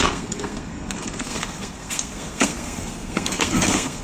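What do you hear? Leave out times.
Irregular knocks, clicks and clatters of junk being handled and shifted while rummaging through a dumpster, with one sharp, louder knock late on.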